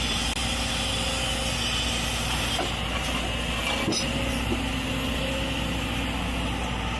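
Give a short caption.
Excavator with a hydraulic vibratory pile hammer attachment running steadily, a heavy low machine noise.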